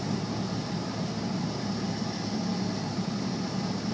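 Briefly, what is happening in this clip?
Piston engine and propeller of a single-engine light aircraft droning steadily, heard from inside the cockpit on approach to landing.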